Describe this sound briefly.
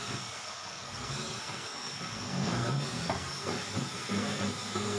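A machine's motor running steadily, with a hiss over a low hum.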